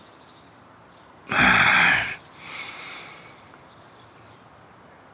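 A person sighs once, about one and a half seconds in, and breathes out more faintly just after. Otherwise there is only quiet room tone.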